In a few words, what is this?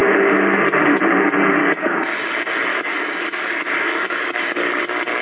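radio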